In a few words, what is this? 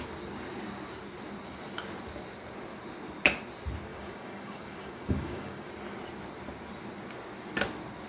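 rolling pin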